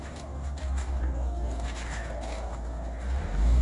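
A car's engine running with a low rumble as the car arrives, growing louder near the end.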